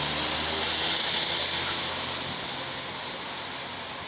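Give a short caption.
City traffic on a rain-wet street: a steady hiss of tyres on wet pavement under a general street hum.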